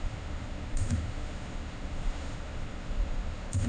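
Two short, sharp clicks at a computer, one about a second in and one near the end, over a faint steady low hum.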